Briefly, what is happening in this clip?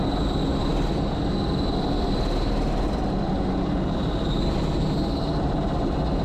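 Single-engine light aircraft's piston engine and propeller heard from inside the cockpit, running steadily while taxiing.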